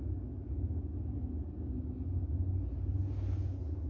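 Steady low background rumble with a faint hum above it, and a brief soft rustle a little after three seconds in.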